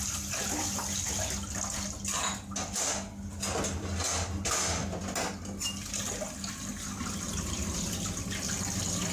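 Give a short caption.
Tap water running steadily into a stainless steel sink as dishes are washed by hand, with scattered clinks of ceramic bowls and plates against each other and the sink.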